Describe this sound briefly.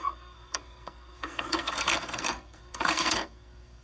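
Sharp plastic clicks and clatter from a VCR and a VHS cassette being handled, a few louder knocks among lighter ticks.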